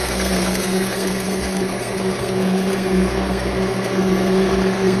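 Oster Ball Mason Jar personal blender running, blending a smoothie in its jar, with a steady motor hum under the loud whirr of the blades.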